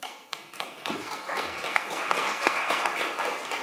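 Audience applauding: a few scattered claps that build into steady applause about a second in.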